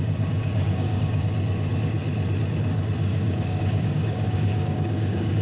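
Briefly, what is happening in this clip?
Steady low drone of vehicles under way: a car driving at road speed alongside Union Pacific diesel freight locomotives working up a grade, their engine sound and road noise blended into one continuous rumble.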